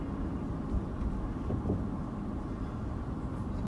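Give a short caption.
A car heard from inside the cabin while driving on a highway.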